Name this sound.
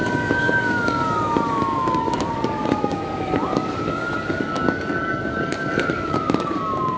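siren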